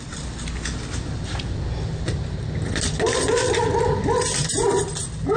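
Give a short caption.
Keys jangling and clicking in a front-door deadbolt.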